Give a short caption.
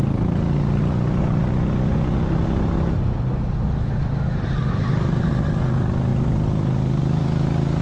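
Racing kart engine at full race pace, heard from a camera on the driver's helmet: its pitch rises and falls over and over as the driver accelerates out of corners and lifts for the next one.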